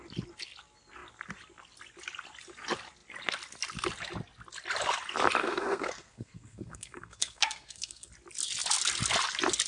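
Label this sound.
mud splashing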